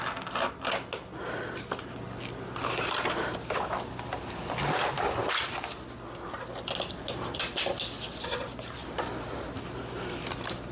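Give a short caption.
A scraper and fingertips rubbing and scraping over clear laminate film on a sticker sheet, pressing trapped air bubbles out.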